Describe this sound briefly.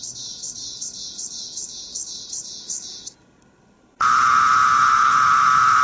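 Periodical cicada songs, one after another.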